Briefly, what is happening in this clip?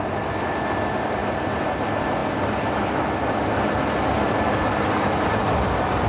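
English Electric Class 37 and Class 45 diesel locomotives running double-headed past at the head of a goods train.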